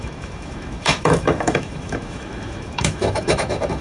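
A round scratcher token scraping the coating off a scratch-off lottery ticket, in two runs of quick strokes: the first starts with a sharp tap about a second in, the second comes about three seconds in.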